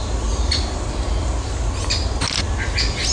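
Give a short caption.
Tropical birds calling.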